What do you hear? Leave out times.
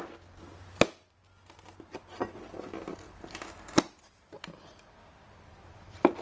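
A small rest-room sign plate clacking and scraping against a wooden surface as it is picked up and handled, with rustling between. The clacks are sharp and irregular, about seven of them.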